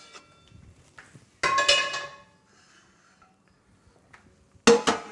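Metal cookware clanking as a large frying pan is pulled out of a cabinet: a loud ringing clang about one and a half seconds in, then a sharp clank near the end.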